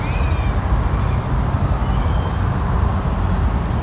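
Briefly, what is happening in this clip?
Steady low wind rumble on the microphone, with a few faint, short bird chirps scattered through.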